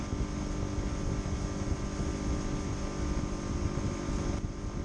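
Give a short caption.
Mercury 25 hp four-stroke outboard motor running steadily under way, driving an aluminum boat at speed, with wind rushing over the microphone.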